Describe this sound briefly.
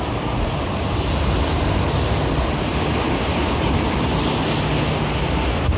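Steady wind rushing and rumbling on the microphone, mixed with surf on a rocky shore.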